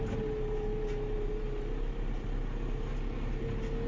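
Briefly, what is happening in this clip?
Tractor engine running steadily while driving, heard from inside the cab.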